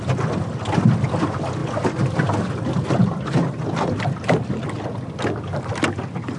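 Wind on the microphone and water lapping against a jon boat's hull, with scattered small knocks and splashes.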